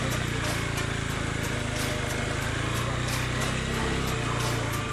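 Motorcycle engine running steadily at low revs, heard close up from the rider's own bike, with faint knocks and rattles from riding over a rough dirt trail.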